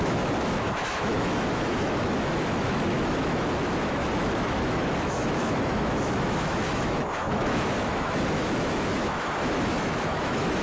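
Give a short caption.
Loud, steady rush of wind over the microphone of a camera carried on an aircraft in flight, with no distinct engine tone heard through it.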